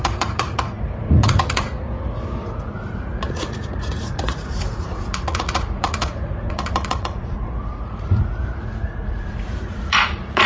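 Quick, light clicking and tapping of a metal measuring spoon against a container while a teaspoon of baking powder is scooped, then three sharp knocks near the end as the spoon is tapped and set down.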